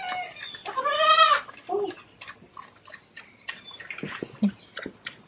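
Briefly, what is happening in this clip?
Chickens calling.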